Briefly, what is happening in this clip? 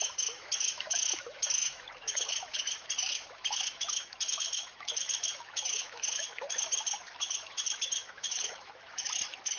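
Female pelatuk sampit, a small woodpecker, giving long runs of rapid, high-pitched chattering calls (ngecret) with only short breaks.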